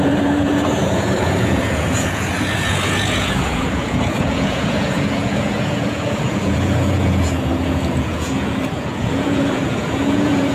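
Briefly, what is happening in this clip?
Heavy diesel truck engine running steadily, with road and tyre noise. A low engine hum fades in and out.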